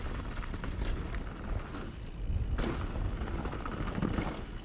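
Wind rush buffeting a moving camera's microphone over the hiss and scrape of riding fast down a snowy slope, with a few short, sharp scrapes or knocks around the middle.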